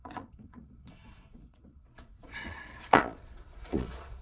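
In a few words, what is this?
valve handling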